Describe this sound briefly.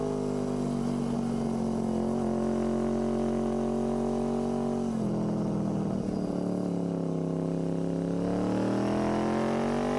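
Honda VFR800 Interceptor's V4 engine through a Two Brothers Racing exhaust, accelerating and backing off again and again.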